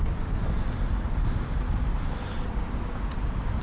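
Steady low rumble of outdoor background noise, uneven in loudness, with no distinct events.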